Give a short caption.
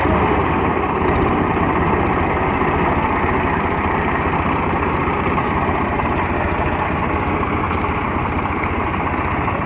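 Massey Ferguson 385 and Al-Ghazi farm tractors with their diesel engines running.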